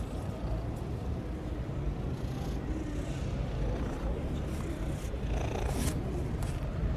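Domestic cat purring close to the microphone: a steady, rough low rumble. A brief rustling noise comes about five and a half seconds in.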